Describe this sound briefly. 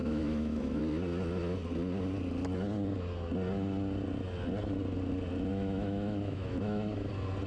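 KTM off-road motorcycle engine running under changing throttle, its revs rising and falling again and again as it rides.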